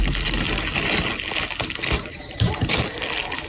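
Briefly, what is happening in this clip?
Clear plastic bag crinkling and crackling in irregular rustles as it is squeezed and handled with homemade slime inside.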